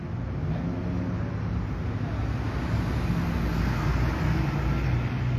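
Street traffic: a steady low engine hum from a vehicle running nearby, with road noise that swells a little around the middle.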